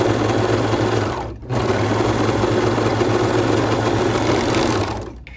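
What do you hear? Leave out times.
Two-needle serger (overlock machine) stitching an overlock seam while its blade trims the fabric edge, running in three stretches.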